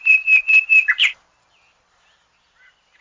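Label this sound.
nestling bird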